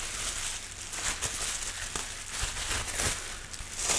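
Plastic bubble wrap crinkling and rustling with scattered small crackles as hands pull and unfold it to unwrap a display panel, a little louder near the end.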